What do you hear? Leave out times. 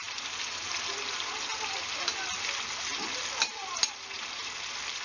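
Köfte meatballs sizzling steadily in hot oil in a frying pan, with a few sharp clicks of metal tongs against a plate.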